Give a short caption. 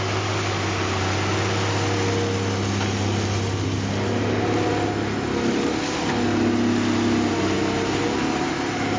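Caterpillar 345B L Series II excavator's diesel engine running steadily under load as the hydraulics swing the boom and work the bucket, its note shifting a little as the load changes. A thin high whine rises and falls in pitch a few times.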